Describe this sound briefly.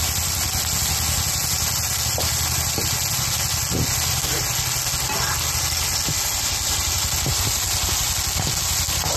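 Food sizzling in hot oil in a pan, stirred and scraped with a spatula that gives frequent short clicks against the pan.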